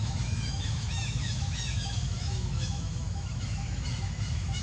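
Birds chirping in a series of short, repeated high notes over a steady low rumble.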